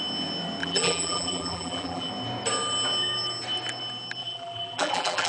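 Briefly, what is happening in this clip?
Elevator car running with a low steady hum and thin high whines.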